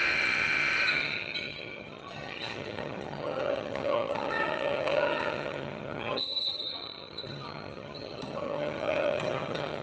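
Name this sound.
buzzer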